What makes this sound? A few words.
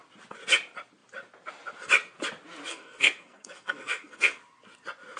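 breathing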